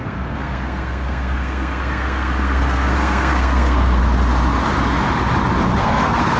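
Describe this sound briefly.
Road traffic passing, the rush of several cars swelling and fading one after another.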